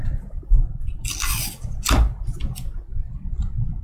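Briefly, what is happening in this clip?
Baseball cards being sorted by hand: a run of separate light clicks and snaps as cards are flicked and squared against one another.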